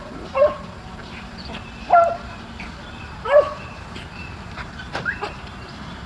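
Beagle yipping: four short, high barks, two close together and then two more spaced out.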